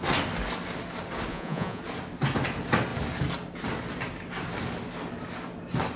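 Nylon fabric of a portable travel cot rustling, with a few sharp plastic clicks and knocks from its frame as it is handled and folded.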